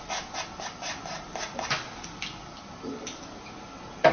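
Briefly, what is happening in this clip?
Pastel pencil rubbing and scratching across PastelMat card in short strokes that come in bursts.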